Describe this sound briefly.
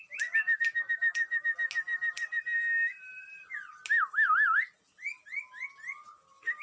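Small caged songbirds (sirtu) chirping and whistling.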